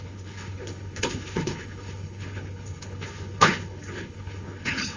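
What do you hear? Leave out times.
Scattered metal clanks and clinks as a melting furnace's lid and metal tools are handled.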